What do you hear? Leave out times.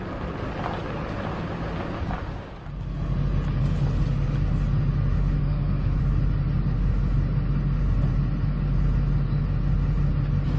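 Truck engine running steadily.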